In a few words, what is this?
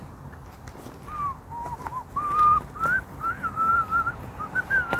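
whistling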